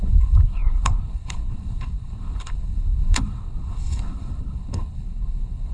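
A series of sharp clicks and taps from fishing tackle being handled while a soft-plastic bait is rigged, about six in all, the loudest about three and a half seconds in, over a low rumble.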